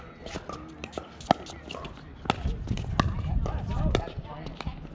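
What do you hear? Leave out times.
Pickleball paddles hitting a plastic pickleball back and forth in a doubles rally.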